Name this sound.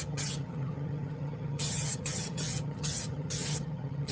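spray can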